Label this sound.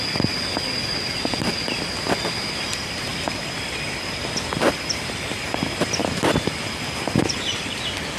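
footsteps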